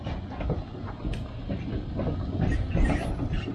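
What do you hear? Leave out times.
Pickup truck towing an enclosed tandem-axle cargo trailer: the engine runs low and steady while the trailer body rattles and clanks as it rolls.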